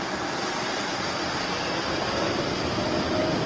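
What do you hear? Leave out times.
Boeing 787-9 cabin noise from the turbofan engines during taxi.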